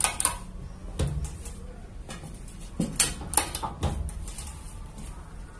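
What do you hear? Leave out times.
Click-type torque wrench and its socket on a steel nut: irregular metal clicks and clinks as the nut is tightened to 350 N·m.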